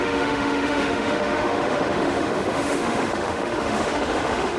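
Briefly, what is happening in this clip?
Diesel freight locomotive's horn sounding for a grade crossing.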